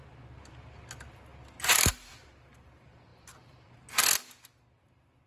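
Cordless impact wrench running in two short bursts about two seconds apart, tightening one bolt on each camshaft sprocket of a 3.2 diesel's timing chain to lock the sprockets in place. Faint clicks of the socket on the bolts come between the bursts.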